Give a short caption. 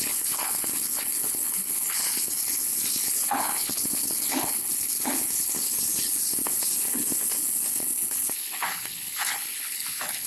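Chapati cones sizzling as they shallow-fry in oil in a non-stick pan, with a spatula clicking and scraping against the pan as the cones are turned.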